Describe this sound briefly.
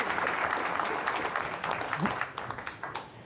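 Audience applauding.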